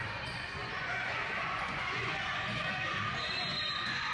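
Basketballs bouncing on a hardwood gym floor, with the steady chatter of many voices around in a large gym hall.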